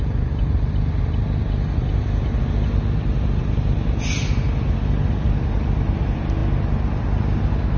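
A fire engine's engine runs with a steady low rumble. A short, sharp hiss like an air-brake release comes about three and a half seconds in.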